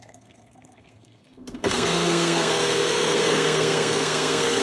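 Ninja blender switched on with a click about two seconds in, then running steadily at full speed, mixing mesquite powder with water into a drink.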